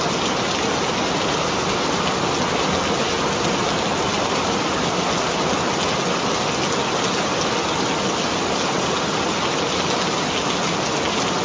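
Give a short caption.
Steady, even rain, the drops splashing onto standing water.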